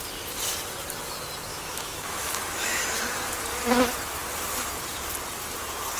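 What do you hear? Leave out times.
Buckfast honeybees buzzing steadily around an open hive while its brood frames are taken out one by one.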